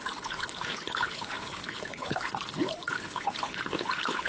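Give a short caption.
Small forest creek running, a faint and steady irregular patter of little water sounds.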